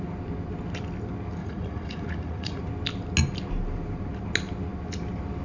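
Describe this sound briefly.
Close-miked eating sounds from someone chewing fried fish and shrimp in butter sauce: scattered sharp clicks and wet mouth noises at irregular intervals.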